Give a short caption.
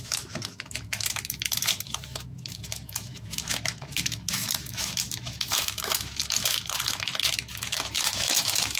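Plastic wrapper of a Cadbury Dairy Milk Silk Bubbly chocolate bar being torn open and crinkled by hand, with the paper-and-foil inner wrap rustling as it comes out.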